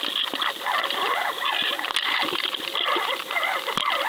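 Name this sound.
underwater camera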